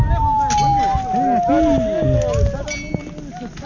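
Untranscribed voices of people in the scrub, with low thumps and rustling of movement through brush, loudest at the start. Over them a long steady tone slides slowly down in pitch and stops a little before three seconds in.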